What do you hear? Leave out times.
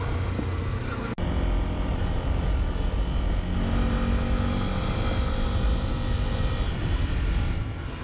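Off-road motorcycle engine running hard, its note shifting up and down in steps as the throttle changes.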